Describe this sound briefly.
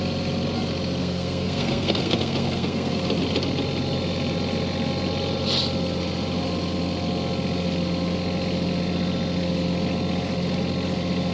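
Kioti CK4010 compact tractor's diesel engine running steadily as the tractor drives back and forth with its front loader.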